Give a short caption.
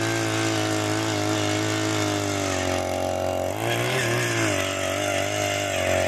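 Harbor Freight gas-powered posthole auger's engine running at full throttle while boring into the ground.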